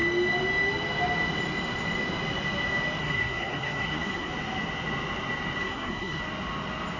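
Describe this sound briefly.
ÖBB Talent electric multiple unit (Class 4024) pulling away, its traction drive whining and rising steadily in pitch as it accelerates, over a steady high tone and rolling rumble.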